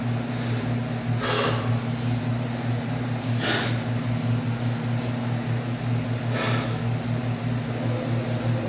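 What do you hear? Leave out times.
A man breathing hard while recovering after a weightlifting set.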